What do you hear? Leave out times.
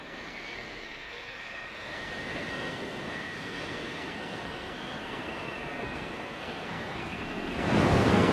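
Sea-storm effects: wind howling in slow rising and falling whistles over a continuous wash of rough sea.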